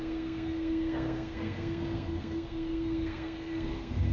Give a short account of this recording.
monday morning, inside and outside merge, Sonopoetic paths Berlin